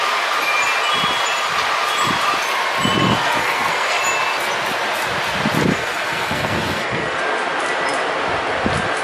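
Hands pressing crumbly motichoor laddu mixture into balls in a steel bowl, with a few soft bumps, over a steady hiss with scattered faint chime-like tinkling tones.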